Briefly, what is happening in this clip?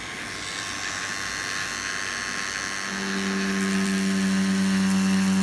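Cartridge tattoo machine with a 5RL needle, set at about 7 volts, buzzing steadily while lining on oiled practice skin.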